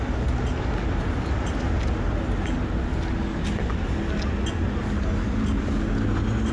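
Steady low rumble of city traffic, with faint scattered clicks.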